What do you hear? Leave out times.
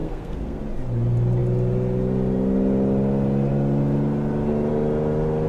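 Jeep Wrangler JK's V6 through a Pypes cat-back performance exhaust with a small muffler, heard from inside the cabin while accelerating hard from a stop to highway speed.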